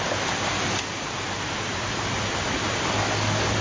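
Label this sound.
rushing noise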